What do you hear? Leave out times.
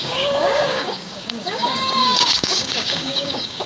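A hen and her young chicks calling: repeated short, high falling peeps over lower clucking calls. Two sharp clicks stand out.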